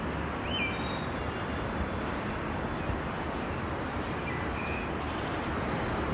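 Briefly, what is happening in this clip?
Steady background ambience with a few short, faint bird chirps scattered through it.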